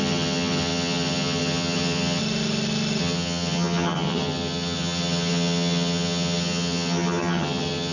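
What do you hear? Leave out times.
Motor and propeller of an FPV aircraft, heard from on board, running steadily with a high whine.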